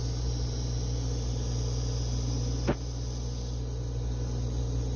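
Siemens Dimension EXL 200 chemistry analyzer's LOCI module running: a steady machine hum with a hiss over it, and a single sharp click about three seconds in.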